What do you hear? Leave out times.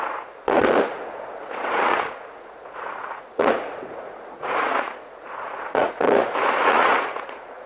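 Fireworks display.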